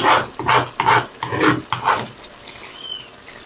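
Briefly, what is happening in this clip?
An animal calling.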